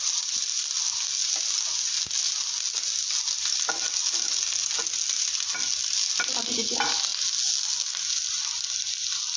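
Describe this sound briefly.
Sliced onions sizzling in a little hot oil in a nonstick frying pan, stirred and scraped across the pan with a slotted wooden spatula.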